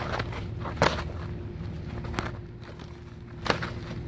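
Granule-surfaced architectural asphalt shingles being peeled up from a stack and flexed by hand: a gritty rustle broken by about four sharp crackles and slaps as the sheets come apart, not stuck together.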